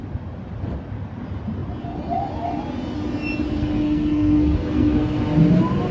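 Electric suburban train pulling away from the platform: a low rumble that slowly grows louder, a steady motor hum in the middle, and near the end several rising whines as the traction motors speed up.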